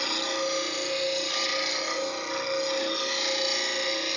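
An 8-inch bench grinder running with a steady hum while a steel bowl gouge is held against its wheel, giving a continuous hissing grind as the tip is rolled and rough-shaped freehand into a fingernail (Ellsworth) grind.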